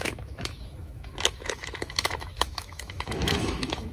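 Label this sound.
crinkling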